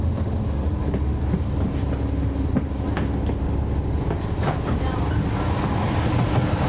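On board a NABI 40-SFW transit bus: its Cummins ISL9 diesel and drivetrain running as a steady low drone, with interior rattles. A clunk about four and a half seconds in, after which the engine and road noise grow louder.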